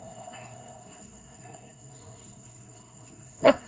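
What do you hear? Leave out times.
Crickets chirring steadily in a high continuous trill.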